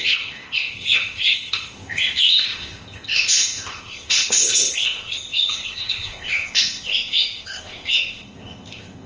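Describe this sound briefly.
Budgerigars chattering.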